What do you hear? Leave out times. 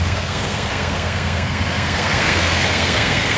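Small waves lapping and washing over sand at the water's edge.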